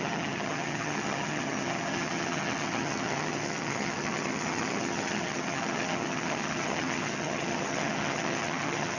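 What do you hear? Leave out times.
Steam boiler blowdown: steam and boiling water rushing out of the blowdown pipe in a loud, steady hiss.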